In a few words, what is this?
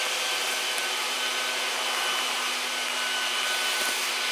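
heat gun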